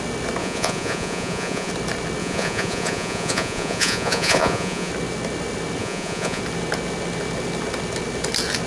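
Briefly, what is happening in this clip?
Scattered light clicks and taps of a plastic solar garden light housing being handled and unscrewed, in small irregular clusters.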